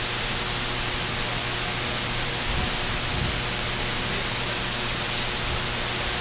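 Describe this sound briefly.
Steady hiss with a faint low hum: the background noise of an open broadcast microphone feed.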